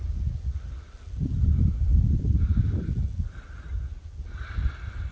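Wind buffeting a phone microphone in uneven low gusts, with a hiker breathing hard, out of breath from the climb.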